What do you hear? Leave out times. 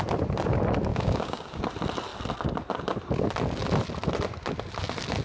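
Fireworks display going off in a rapid, continuous barrage of bangs and crackling from bursting aerial shells.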